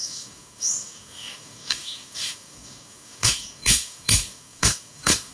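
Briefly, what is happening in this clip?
A knife striking the top of a green wooden stake, hammering it into the ground.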